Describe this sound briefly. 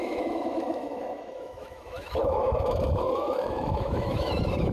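Radio-controlled six-wheeled truck model running over rough ground: a steady motor and drivetrain whine.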